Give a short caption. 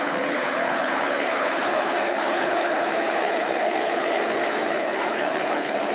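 A field of midget race cars running together on a dirt oval: many small engines revving and droning at once, their pitches wavering up and down as the cars circulate.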